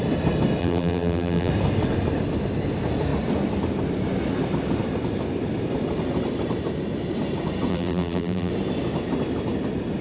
Bernina Express entlang Lago die Poschiavo
Bernina Express von St. Moritz bis Tirano It. Rhätische Bahn, Weltkulturerbe